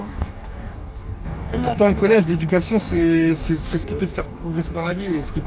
Quai de Rouen, Roubaix, France - La maintenance du pont
Interview d'Emmanuel qui travaille à la maintenance du pont
7 May, 11:25